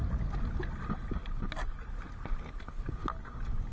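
Hands handling a mesh fish keeper net, giving scattered small clicks and rustles, with one sharp click about three seconds in, over a steady low rumble.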